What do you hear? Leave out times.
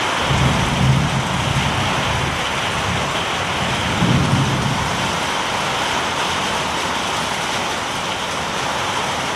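Heavy rain falling steadily.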